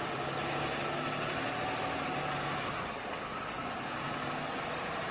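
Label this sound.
pickup truck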